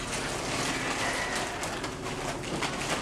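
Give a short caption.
Water splashing and dripping in an inflatable birth pool.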